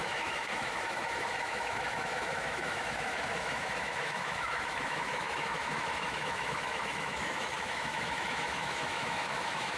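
A faint, steady mechanical hum, like an engine idling, over a low rumbling background.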